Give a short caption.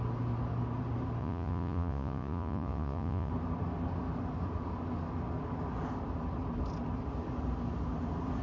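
Mazda Miata's four-cylinder engine running while driving with the top down, heard together with wind and road noise from the open cockpit.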